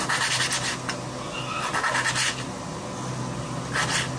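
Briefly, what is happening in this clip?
Kitchen knife slicing raw tuna into cubes on a plastic cutting board.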